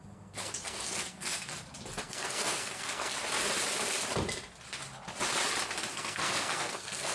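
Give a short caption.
Crumpled brown packing paper and a clear plastic sheet crinkling and rustling as they are pulled aside.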